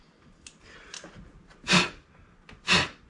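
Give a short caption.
Scattered metallic clicks and clinks of hand tools and parts being handled while a belt and crank pulley are fitted on an engine.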